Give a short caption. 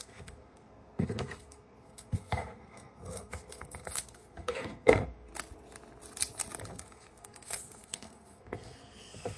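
A foil Pokémon booster pack wrapper being handled and opened.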